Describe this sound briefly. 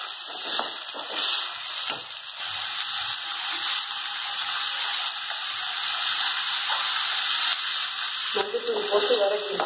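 Chopped onions sizzling in hot oil in a metal kadai, with a steel ladle scraping and knocking against the pan as they are stirred.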